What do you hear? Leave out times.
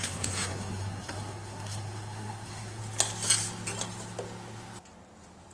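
Aluminium suitcase-handle tubes clinking and scraping against wooden blocks and the steel press bed as they are set into a pressing jig.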